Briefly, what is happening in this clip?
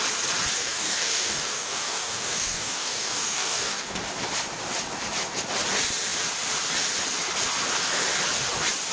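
A few faint knocks.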